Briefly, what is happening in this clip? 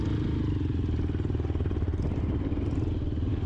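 Off-road motorcycle engine running steadily while riding over loose sand.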